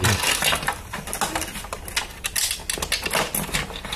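Irregular plastic clicks and taps from a toy fishing game being handled as its toy fishing rods are fitted into their holders in the lid.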